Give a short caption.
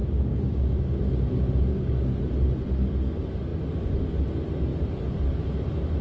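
Bombardier Dash 8 Q400's Pratt & Whitney PW150A turboprop engines and propellers droning steadily at low taxi power, heard from inside the passenger cabin while the aircraft taxis after landing.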